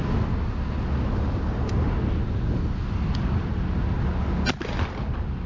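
Steady wind rumble on the microphone, with a single shotgun shot about four seconds in.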